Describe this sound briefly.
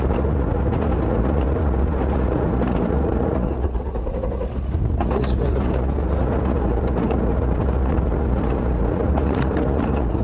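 Dodge Dakota pickup driving, heard from inside the cab: a steady engine and road rumble.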